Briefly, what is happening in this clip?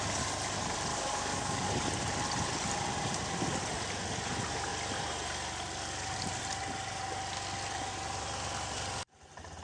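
Motorbike engine running steadily at low speed while riding through floodwater, under a constant rushing noise of water and wind.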